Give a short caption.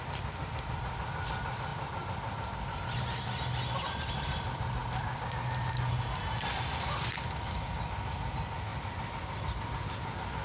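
Outdoor forest ambience: small birds chirping high over a steady insect hum.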